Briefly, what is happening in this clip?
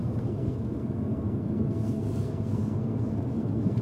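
Volkswagen Golf GTI Mk7's turbocharged 2.0-litre four-cylinder running steadily at low revs while driving, with tyre noise on a wet road, heard from inside the cabin. The engine is still cold.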